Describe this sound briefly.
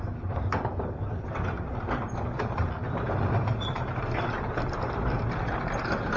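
Performax overhead garage door opener running and lowering a sectional steel garage door: a steady low motor hum, with the door's rollers clicking and rattling along the tracks.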